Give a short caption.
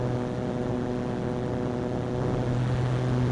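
Motor and propeller of a model ASW 28 glider, heard from an on-board camera.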